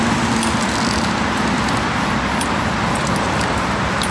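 Steady outdoor background noise, with a faint low hum that dies away within the first second and a few faint high ticks.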